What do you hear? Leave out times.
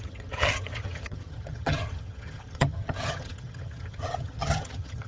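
A knife slitting and scraping through the flesh of a raw whole sturgeon on a table covered with a plastic sheet, with the plastic crinkling under the hands.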